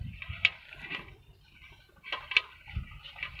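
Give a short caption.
Water buffalo eating feed from a metal bowl while being hand-milked into a steel bucket.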